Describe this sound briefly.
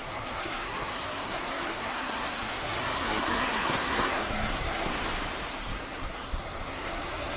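Surf on a sandy beach: a steady wash of waves.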